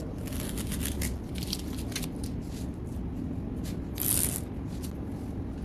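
Masking tape being peeled off the edges of a painting on card and crumpled up: a run of short rustling, tearing sounds, the loudest a brief rustle about three and a half seconds in, over a steady low hum.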